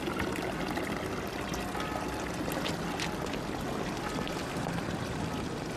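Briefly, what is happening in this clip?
Water from a stone wall fountain's spout trickling steadily into its basin, with a few light clicks over it.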